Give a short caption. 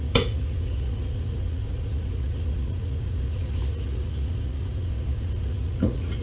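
Scattered light clinks of a utensil and fingers against a ceramic baking dish and plate as cooked rabbit legs are lifted out and laid on the plate, about half a dozen sharp knocks in all. Under them runs a steady low hum.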